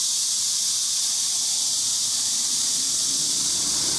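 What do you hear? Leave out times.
Korean horse cicadas (Cryptotympana dubia) buzzing in one steady, unbroken high-pitched drone.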